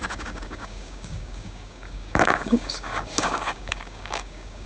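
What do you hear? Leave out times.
A paper scratch card being handled and scratched lightly with a coin: faint scraping early on.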